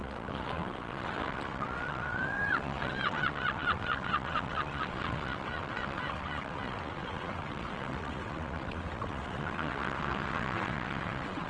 Åkrehamn, Norwegen - Norway, Akresand, beach
At the beach of Akresand on a mild windy summer day. The sound of water waves on the sandy beach and a seagull crying in the wind. In the distance a motor boat.
international sound scapes - topographic field recordings and social ambiences
28 July 2012, 13:30